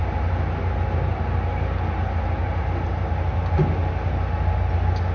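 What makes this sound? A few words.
ship engine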